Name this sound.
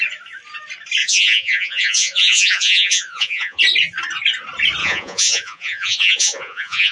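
budgerigar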